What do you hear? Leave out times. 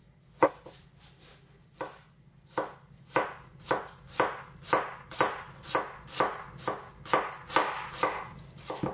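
Chef's knife chopping green onions on a bamboo cutting board.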